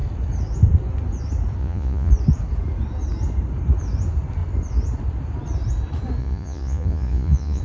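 A bird repeating a short, high chirp at a steady pace, about three every two seconds, over a low outdoor rumble with a few soft thumps.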